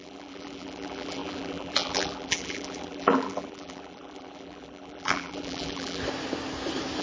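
Cooking utensils clinking and a wooden spoon stirring thick laksa paste as it fries in a pot, with several sharp knocks scattered through. A steady low hum runs underneath.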